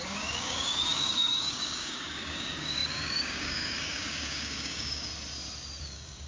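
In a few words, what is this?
electric ducted fan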